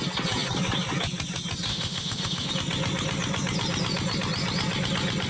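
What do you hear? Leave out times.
A small electric motor of a miniature model water pump switched on and running with a steady, fast whirr, as water from its outlet pipe pours and splashes into a small basin.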